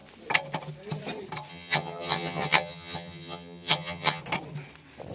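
Ratchet wrench clicking in short, irregular strokes as it turns the nut on a JCB bucket tooth bolt, metal on metal.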